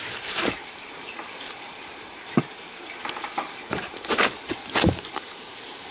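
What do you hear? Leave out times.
African bullfrog eating nightcrawlers: a handful of short wet clicks and smacks from its mouth.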